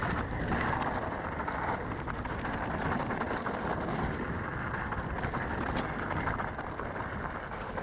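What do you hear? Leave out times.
Mountain bike riding over a gravel trail: tyres crunching on loose stones and the bike rattling with many small knocks, under steady wind rush on the camera's microphone.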